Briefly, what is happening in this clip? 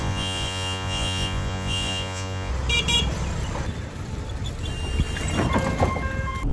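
Street traffic at a railway level crossing.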